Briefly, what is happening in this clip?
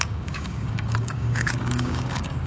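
Garbage truck engine running steadily at a low rumble, with scattered metallic clatter and scraping throughout.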